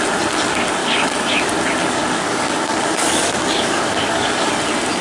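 Steady outdoor hiss with scattered short, faint chirps, likely small birds, and a few light clicks; a brief louder hiss comes about halfway through.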